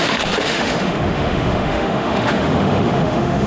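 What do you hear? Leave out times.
Water sloshing and splashing beside a kayak as a hooked tautog is brought to the surface and grabbed by hand.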